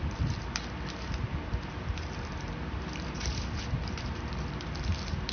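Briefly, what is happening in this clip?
Thin plastic wrapping crinkling and crackling in irregular bursts as hands unwrap a bundle of metal perfume travel atomizers, over a steady low hum.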